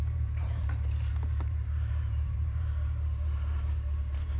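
Steady low hum of an idling pickup truck engine, with a brief clatter of handled metal oil cans about half a second in.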